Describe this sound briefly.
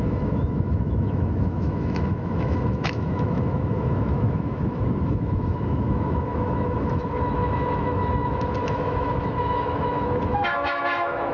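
Union Pacific diesel locomotives hauling a freight train past, engines running with a steady low rumble and a steady high tone.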